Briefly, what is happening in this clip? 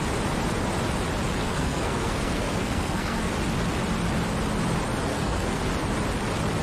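Steady wind rushing over the microphone of a motorcycle riding at highway speed, with a faint low engine hum coming and going underneath.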